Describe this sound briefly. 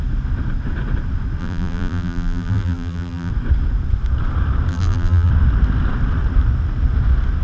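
Wind buffeting an action camera's microphone high up on a parasail: a steady low rumble that rises and falls in gusts.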